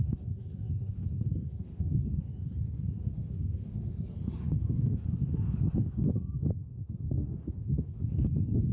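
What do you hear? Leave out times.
Wind buffeting the microphone: a loud, gusting low rumble that rises and falls throughout.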